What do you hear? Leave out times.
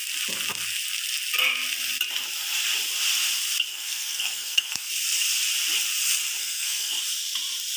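Instant noodles and vegetables sizzling in oil in a wok, stirred and tossed with a metal spatula. The spatula scrapes and clicks against the pan now and then over the steady frying hiss.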